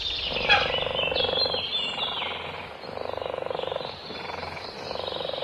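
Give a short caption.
Wild birds chirping and trilling, with many short high notes, fast trills and sharp falling chirps.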